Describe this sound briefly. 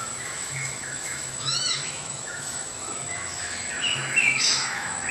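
Birds calling in tropical forest: scattered short chirps and repeated arched, down-slurred calls, with a steady thin high tone in the background.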